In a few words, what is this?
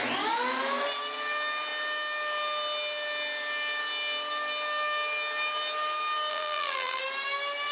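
electric planer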